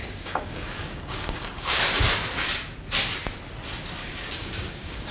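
Handling noises from threading an overlock sewing machine: small clicks of metal tweezers against the needle area, with two short rustling scrapes of thread and fingers about two and three seconds in.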